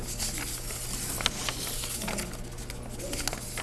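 Room tone over a microphone: a steady low hum, with scattered small clicks and rustles.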